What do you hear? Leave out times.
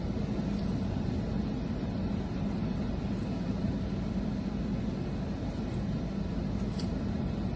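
Steady low hum of a car running, heard from inside its cabin, with a couple of faint clicks.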